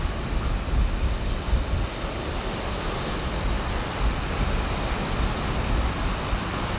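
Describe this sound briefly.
Ocean surf rolling in and breaking on the beach, a steady wash of waves, with wind buffeting the microphone as a low rumble.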